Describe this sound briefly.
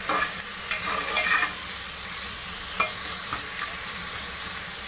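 Chopped onion and tomato sizzling steadily in hot oil in an aluminium pressure cooker, cooking down with salt.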